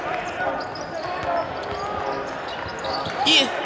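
Basketball arena ambience: basketballs bouncing on the court amid echoing voices in a large hall, with a brief hiss about three and a half seconds in.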